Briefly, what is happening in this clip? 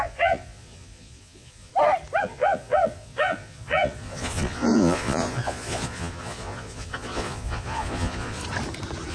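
Rabbit-hunting dogs yelping on the chase.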